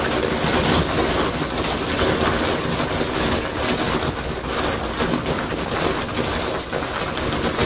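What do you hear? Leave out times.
Plastic snack bag crinkling and rustling as it is squeezed and handled close to the microphone: a loud, dense crackle that never lets up.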